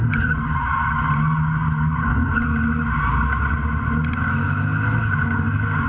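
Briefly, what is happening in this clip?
Lexus GS300 drift car's engine revving up and down under hard driving, heard from inside the stripped, caged cabin.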